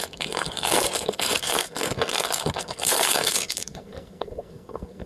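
Foil wrapper of a 2013 Prizm football card pack being torn open and crinkled in loud rustling bursts that stop about three and a half seconds in. A few faint ticks follow as the cards are handled.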